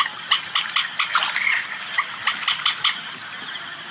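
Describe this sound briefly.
Common moorhen calling: short sharp notes and quick runs of clicking notes, with a few louder wavering calls scattered through.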